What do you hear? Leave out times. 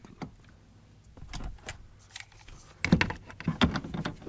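Scattered clicks and knocks of hands and tools on the seat frame.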